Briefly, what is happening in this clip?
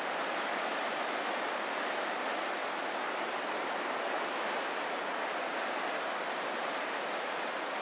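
Steady rushing water: an even wash of surf-like noise that holds level, with no distinct wave breaks.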